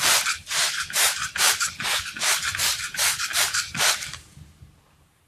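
Brisk back-and-forth scrubbing strokes on a soapy, sudsy surface, about four a second, which stop about four and a half seconds in.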